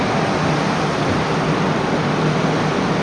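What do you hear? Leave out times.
Steady, even rushing noise of machinery and ventilation fans in a car ferry's enclosed vehicle deck, with a faint low hum underneath.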